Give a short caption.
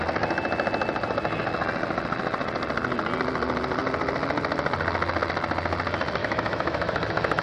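Aircraft noise.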